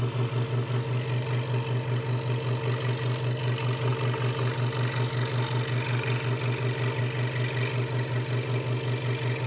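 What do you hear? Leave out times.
Hegner Multicut 2S scroll saw running steadily with a fast, even pulse, its blade cutting through a thin wooden board.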